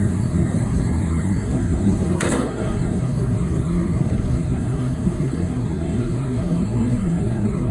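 1963 Chevrolet Impala's all-original, never-rebuilt V8 idling steadily, with one sharp knock about two and a half seconds in.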